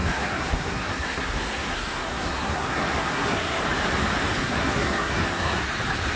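Sea surf washing steadily on the shore, with wind buffeting the microphone.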